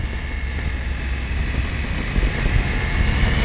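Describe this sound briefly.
Triumph Tiger 955i three-cylinder motorcycle riding downhill through bends: wind rumbling over the mirror-mounted camera's microphone over the engine, whose note rises and falls.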